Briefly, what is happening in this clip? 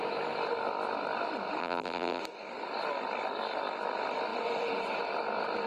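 Shortwave AM reception of KBS World Radio's Arabic service on 13585 kHz through a Sony ICF-2001D receiver.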